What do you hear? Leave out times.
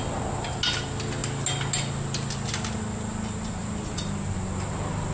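Metal clinks of a spark plug socket, extension and ratchet being worked onto a spark plug in a Holden 3.8 V6.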